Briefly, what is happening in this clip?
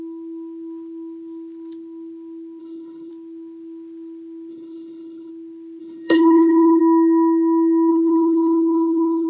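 A singing bowl ringing with a low steady tone and a slow wavering pulse, fading.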